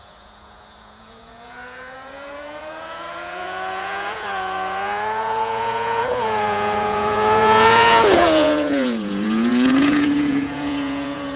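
2012 Honda CBR1000RR's inline-four engine, through a new exhaust, accelerating hard toward the listener in a rising note that hitches twice on the way up. It is loudest as the bike flies past, then the pitch drops and settles into a steady note as it rides away.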